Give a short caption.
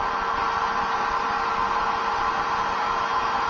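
Electric air blower running steadily, forcing air through a flexible hose to inflate a wet down jacket, with a constant hum over the rush of air.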